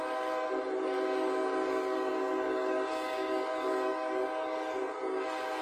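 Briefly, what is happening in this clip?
Diesel locomotive air horn sounding a steady multi-note chord.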